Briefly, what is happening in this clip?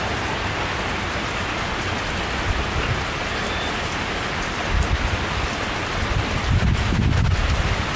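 Steady rain falling on a lake and the trees around it, an even hiss, broken by a few brief low rumbles.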